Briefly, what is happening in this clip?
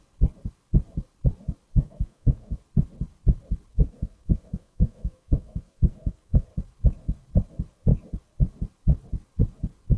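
A man's heartbeat: a steady, even rhythm of low, muffled double thumps, lub-dub.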